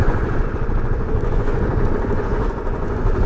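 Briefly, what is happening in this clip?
Royal Enfield single-cylinder motorcycle engine running steadily on the move, its low, rapid beat mixed with heavy wind rush over a helmet-mounted camera microphone.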